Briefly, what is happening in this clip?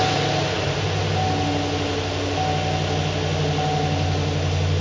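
A 6.0-litre V8 gas engine in a Chevrolet Silverado 2500 catches and runs at idle, heard from inside the cab as a steady low hum.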